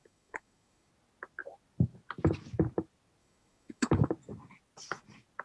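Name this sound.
typing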